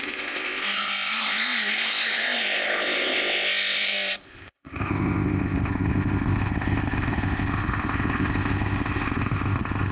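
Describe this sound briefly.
Motorcycle engines: first a small dirt bike engine rising and falling in pitch.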